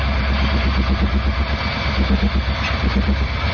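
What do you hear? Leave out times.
Norfolk Southern diesel-electric locomotive working under power as it moves a cut of covered hopper cars, a heavy pulsing low rumble throughout.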